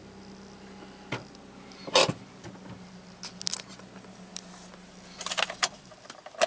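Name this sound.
car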